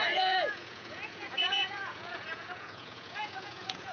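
Men shouting and talking over the steady running of a Mahindra 475 DI tractor's diesel engine.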